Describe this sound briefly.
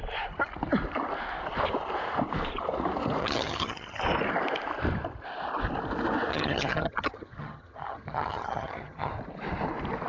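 Water splashing and sloshing right at the microphone as a person moves through flooded shrubs, with irregular knocks and scrapes from branches and gusts of wind on the microphone.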